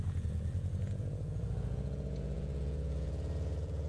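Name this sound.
car engine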